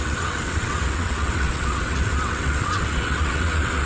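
Low rumble of an EH500 electric locomotive's freight train approaching in the distance, slowly getting louder. Over it, a bird calls in short repeated notes about twice a second, with a faint steady insect buzz.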